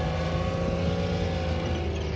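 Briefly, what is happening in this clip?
Engines of tracked military armoured vehicles running loudly as they drive on dirt, in several edited cuts.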